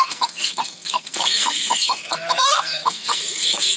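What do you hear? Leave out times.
Mother hen clucking in quick runs of short calls.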